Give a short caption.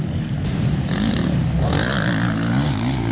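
Racing ATV (quad) engines running on a motocross track.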